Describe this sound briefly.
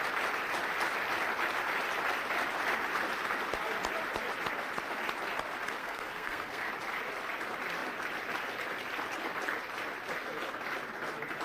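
A large audience applauding steadily.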